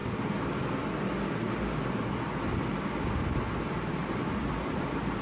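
Steady background hiss with a low rumble underneath, even throughout, with no distinct events.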